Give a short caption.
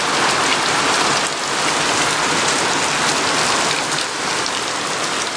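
Heavy rain falling steadily on a paved patio and garden, splashing on pots and leaves and into standing water, as a dense even patter.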